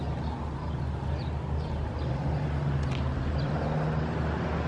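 Motor vehicle engine running, a steady low hum of road traffic, with a few faint short high chirps over it.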